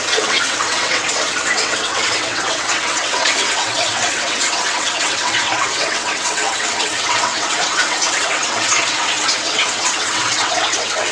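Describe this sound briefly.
Aquarium water bubbling and trickling steadily, full of small pops, with a faint low hum beneath.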